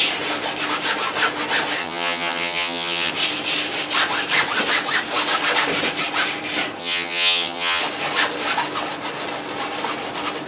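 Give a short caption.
Stiff flat paintbrush scrubbing paint onto a stretched canvas in rapid back-and-forth strokes, toning the sky.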